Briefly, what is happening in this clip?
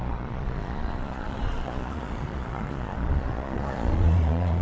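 Downtown street ambience.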